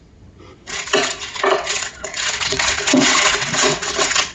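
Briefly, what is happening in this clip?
Hands working inside an open wooden drawer of a bathroom vanity cabinet while fitting a drawer pull.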